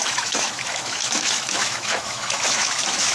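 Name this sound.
water splashing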